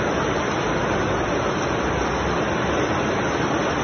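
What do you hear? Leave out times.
Steady rushing noise of a large brewery bottling hall, the even hum of its machinery and air handling, with faint scattered ticks.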